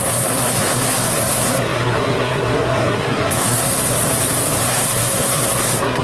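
Airbrush spraying paint: a high hiss that comes in bursts as the trigger is pulled and let off, cutting out twice, over a steady low hum.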